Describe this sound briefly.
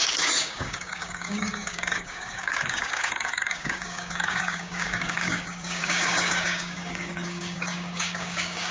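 Dominoes toppling one after another in a long chain, a fast dense clatter of small clicks.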